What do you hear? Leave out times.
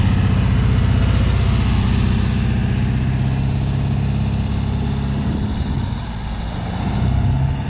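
A 1973 VW Westfalia Campmobile's air-cooled flat-four engine running as the van drives around.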